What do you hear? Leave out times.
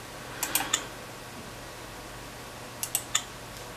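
Computer mouse button clicks.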